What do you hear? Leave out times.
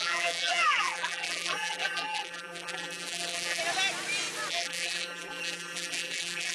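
A group of young children chattering and squealing with excitement, with adult voices among them, over a steady motor hum.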